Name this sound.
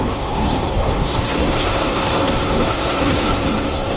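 grill sizzle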